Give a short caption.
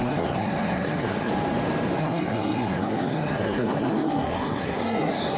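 Jet engine running nearby.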